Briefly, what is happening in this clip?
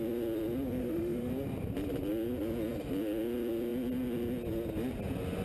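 1985 Honda CR500's 500 cc two-stroke single-cylinder engine revving hard under load, its pitch climbing and dropping back again and again as the rider accelerates and shifts gears.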